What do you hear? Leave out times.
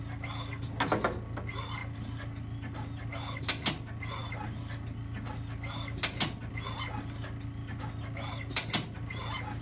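Automatic pre-roll joint-making machine running with a steady motor hum.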